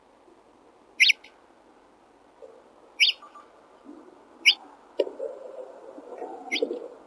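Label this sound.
finch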